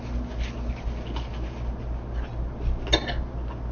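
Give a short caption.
A few light clinks and clicks of cutlery against a plate as food is handled at the table.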